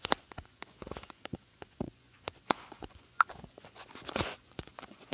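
Handling noise: irregular clicks and taps with a few short rustling swishes, from a phone camera being moved about close over fabric and a hank of orange paracord.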